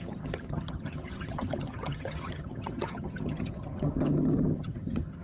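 A kayak being paddled with a double-bladed paddle: the blades dipping and splashing in calm water, with small clicks and drips, and one louder low thud about three and a half seconds in.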